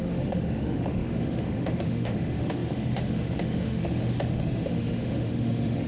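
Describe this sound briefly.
Chevrolet Silverado pickup driving on beach sand, heard from inside the cab: a steady engine and tyre drone.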